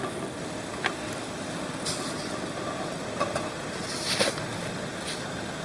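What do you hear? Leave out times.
Steady rushing of a liter of water at a rolling boil in a lidded aluminium pot on a soda-can groove stove, with scattered light clicks.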